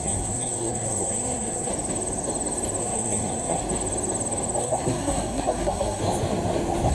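An electric commuter train runs slowly toward the platform with a steady low rumble and wheel clatter on the rails. About halfway through, a mid-pitched whine joins in as it draws nearer. A high, fast-pulsing trill is heard until about halfway through.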